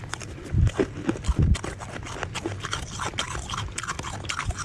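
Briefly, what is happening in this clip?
Close-miked chewing of soft freezer frost: a dense, continuous run of crisp crackling crunches, with a few louder low thumps here and there.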